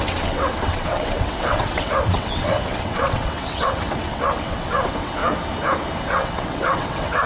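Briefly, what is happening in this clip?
Horse trotting in an arena.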